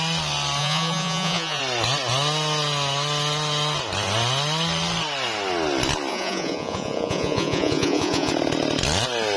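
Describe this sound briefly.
Stihl MS440 two-stroke chainsaw cross-cutting a log.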